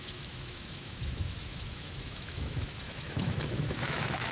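Steady hiss of rain, with low rumbles now and then; the hiss grows louder about four seconds in.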